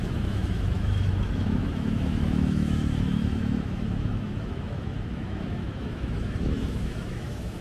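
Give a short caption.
Busy city street ambience at night.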